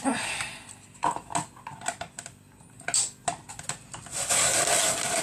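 Kitchen work sounds: busy rustling and scraping near the start and again near the end, with a few separate clicks and knocks of utensils or dishes in between.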